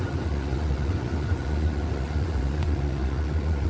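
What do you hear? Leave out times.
Alsthom diesel-electric locomotive idling at a standstill, a steady low engine rumble.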